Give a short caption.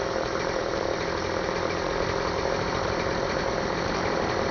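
Petrol chainsaw running steadily with its howl, heard from a worker felling trees.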